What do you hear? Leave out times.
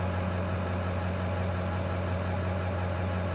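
Diesel engine of a Class A tractor-trailer idling steadily, with an even, unchanging rumble.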